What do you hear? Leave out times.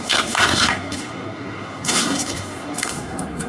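Hands handling a plastic phone charger, a cardboard phone box and the phone: scattered clicks, taps and rustles.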